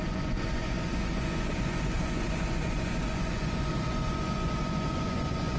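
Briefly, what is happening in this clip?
Helicopter cabin noise during flight: a loud, steady engine and rotor drone with a fast low flutter and a constant high whine over it.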